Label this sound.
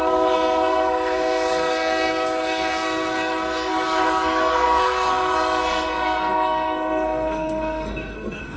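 train horn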